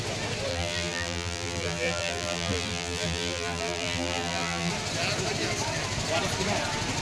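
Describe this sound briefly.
Steady outdoor background noise of a large gathering, with faint distant voices and no single sound standing out.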